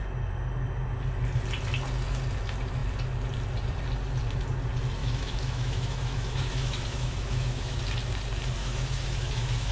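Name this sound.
frying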